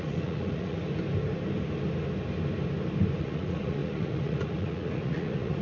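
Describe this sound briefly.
Kitchen cookware and utensils clinking and knocking a handful of times.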